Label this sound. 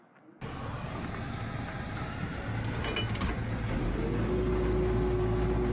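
backhoe loader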